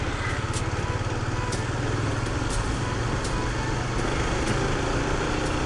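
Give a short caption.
Honda Winner 150's single-cylinder four-stroke engine running steadily while riding, with tyre and wind noise and light ticks now and then.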